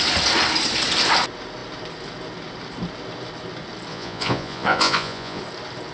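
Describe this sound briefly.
Julienned potatoes frying in oil in a pan.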